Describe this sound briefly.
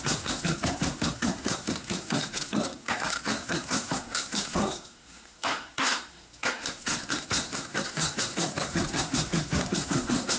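Large kitchen knife chopping raw chicken on a plastic cutting board, mincing it by hand.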